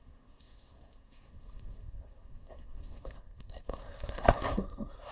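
A small cleaver-style knife cutting down through an Oreo cream tart, its crisp chocolate tart shell crackling and crunching. The crackling is loudest about four seconds in.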